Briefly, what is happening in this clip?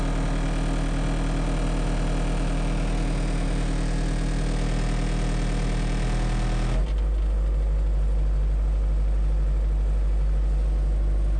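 2012 Bobcat Toolcat 5610's diesel engine running steadily.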